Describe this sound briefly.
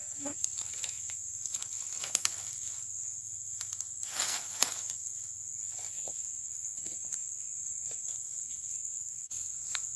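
Steady high-pitched drone of tropical forest insects, with a handful of sharp clicks and knocks from hammock and backpack gear being handled.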